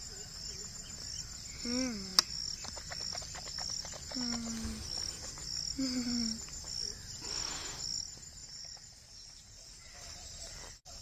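Insects chirping in a steady high pulse, about three chirps a second, until fading out about three-quarters of the way through. Over them come three short low voice-like calls, the first and last falling in pitch, about one and a half, four and a half and five and a half seconds in, with a sharp click just after the first.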